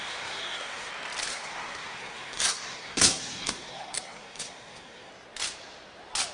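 Ceremonial drill rifles clacking as they are spun, caught and snapped into gloved hands: a string of sharp, separate strikes at uneven intervals, the loudest a little past three seconds in, over a fading crowd murmur.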